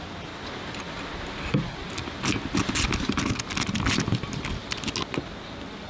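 Metal clinks and clicks from a socket wrench being fitted and turned on the clamp bolt of a scooter's steel front-brake cam lever: one sharp clink about one and a half seconds in, then a run of irregular clicks for about three seconds and a last one near the end.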